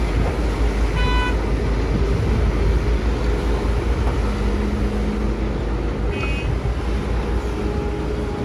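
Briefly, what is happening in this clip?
Komatsu PC200 excavator's diesel engine running under hydraulic load as it digs, a steady low rumble whose pitch lifts and settles with the work.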